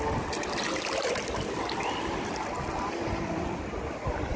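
Lake water lapping and splashing close to the microphone, with a few small splashes about half a second and a second in, over light wind noise.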